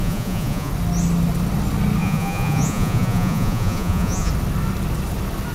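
A bird's short, high chirp repeating about every second and a half, over a low steady hum.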